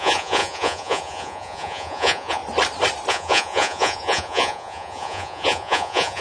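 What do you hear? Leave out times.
Milled dry coffee tossed again and again in a plastic bowl to winnow off the husks.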